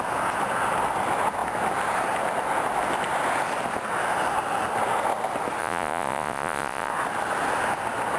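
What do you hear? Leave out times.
Steady noise of interstate freeway traffic: tyres and engines of passing cars and trucks blending into one continuous rush.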